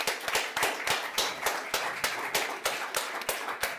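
Audience applauding: many hands clapping in a dense, steady stream.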